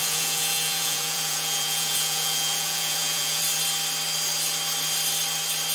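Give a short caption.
Angle grinder with a cutting disc starts up and runs at full speed, its steady whine mixed with the hiss of the disc cutting ceramic tile.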